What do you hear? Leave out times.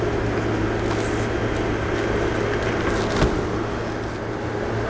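Steady machine hum with a low drone, of the fan or air-conditioner kind.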